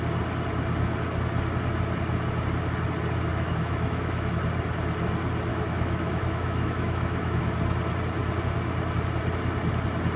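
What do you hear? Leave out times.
Film projector running with a steady mechanical hum, unchanging throughout.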